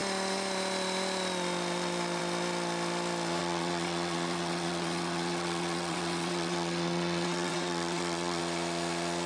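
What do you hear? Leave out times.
Stihl 066 two-stroke chainsaw in a chainsaw mill, ripping lengthwise through a cedar log at full throttle under steady load.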